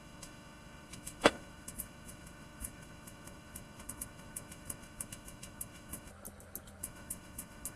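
Bush clock radio giving a steady low hum, with a quick, irregular run of faint crackling clicks that get denser and one louder click about one and a half seconds in.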